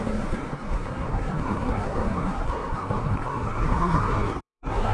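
Yamaha FZ25 motorcycle being ridden, its single-cylinder engine running steadily under a dense rushing noise. The sound cuts out completely for a split second about four and a half seconds in.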